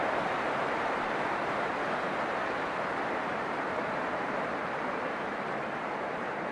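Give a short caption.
A steady rushing noise with no distinct strokes, slowly fading.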